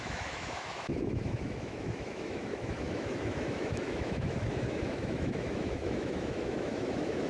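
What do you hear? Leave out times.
Wind buffeting the microphone on an open beach, with ocean surf rushing steadily underneath.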